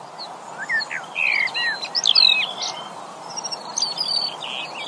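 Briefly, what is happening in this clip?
Birds chirping and calling in repeated clusters of short, quick sweeping notes over a steady background hiss.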